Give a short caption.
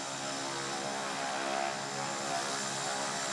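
Air Tractor agricultural spray plane's engine and propeller running steadily.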